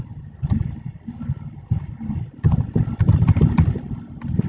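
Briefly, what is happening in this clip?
Typing on a computer keyboard: irregular key clicks in quick runs with short pauses, as a line of code is entered.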